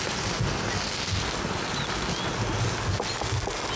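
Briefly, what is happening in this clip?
Beef fillet sizzling on a hot stone over an open wood fire, with scattered crackles from the fire and faint chirping in the background.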